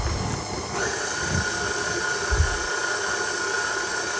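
Electric stand mixer running as it mixes bread dough, its motor starting about a second in with a steady whine over a hiss. A low thump comes about two and a half seconds in.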